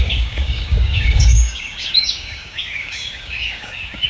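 Several songbirds chirping and singing at once, short high calls overlapping. A low rumble underneath, loudest about one and a half seconds in, cuts off suddenly.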